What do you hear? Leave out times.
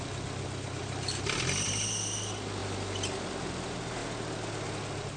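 Ford 8N tractor's four-cylinder flathead gasoline engine running steadily on its freshly rebuilt carburetor, with the fuel jet just opened up to richen a lean mixture.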